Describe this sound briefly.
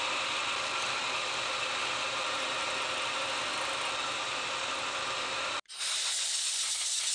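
Manual milling machine running with an end mill cutting a metal plate: a steady, noisy whir with a strong hiss.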